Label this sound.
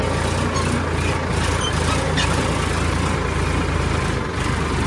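tractor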